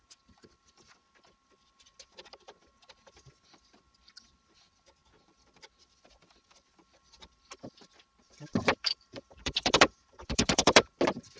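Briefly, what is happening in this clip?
Glued pine door frame being assembled and clamped up.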